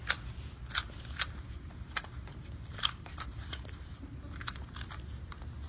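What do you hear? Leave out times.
Rubik's cube being turned by bare feet.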